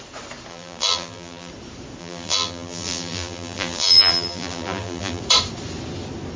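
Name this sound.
metronome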